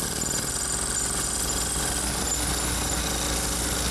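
Pneumatic jackhammer hammering without a break, breaking up reinforced concrete steps.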